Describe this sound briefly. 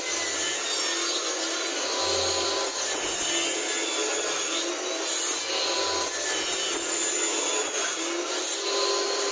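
Homemade table saw running and cutting through small plywood blocks, a steady loud saw noise.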